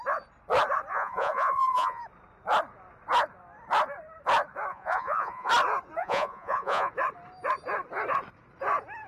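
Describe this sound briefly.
A team of harnessed sled dogs barking and yipping excitedly at a race start, with rapid, overlapping sharp barks throughout.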